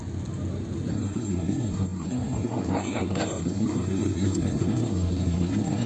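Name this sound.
car engine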